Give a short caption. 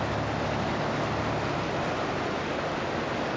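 Ocean surf breaking and washing over the shallows: a loud, steady rush of water.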